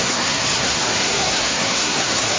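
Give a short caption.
Tall waterfall plunging into a pool, a steady, even rush of falling water.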